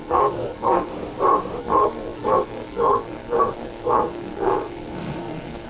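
A man's short, forceful breaths while doing belly pumps, nine in a row at about two a second, growing fainter toward the end.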